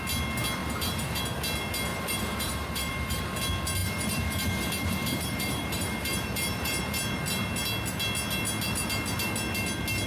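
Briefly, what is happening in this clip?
Freight cars rolling steadily past: centerbeam lumber flats, tank cars and covered hoppers, their steel wheels rumbling and clicking over the rails. Over it a grade-crossing bell rings in fast, even strokes.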